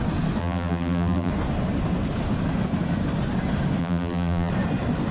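Freight train boxcars rolling slowly past close by: a steady, loud rumble and clatter of steel wheels on rail.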